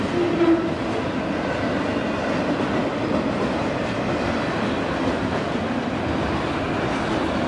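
HO-scale model freight cars rolling past on the track: a steady rumble and rattle of the small wheels on the rails.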